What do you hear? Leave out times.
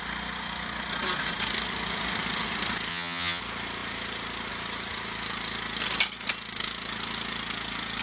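Small engine of a Pandrol CD200 rail clip driving machine running steadily.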